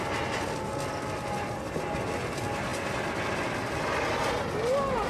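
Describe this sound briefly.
Ground fountain firework (anar) burning on the road with a steady spraying hiss as it throws out sparks.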